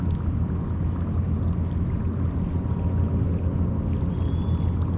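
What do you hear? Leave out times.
Steady low rumbling noise with faint water gurgling and scattered small clicks, heard from a kayak on the water.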